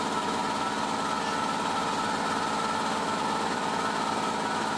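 Starkwerk SW 455/10 twin-cylinder air compressor running steadily under load, pumping up its tank after the repair and refit of its check valve.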